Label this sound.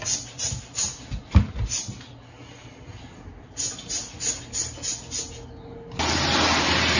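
shower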